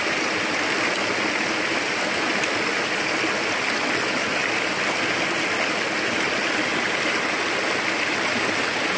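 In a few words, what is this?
stream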